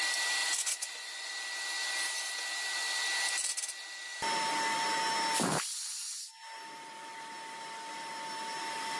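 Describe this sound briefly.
A run of short, abruptly cut clips of power tools working wood, each with its own steady motor whine. It opens with a DeWalt cordless drill boring and ends with a Festool DF 700 Domino joiner running.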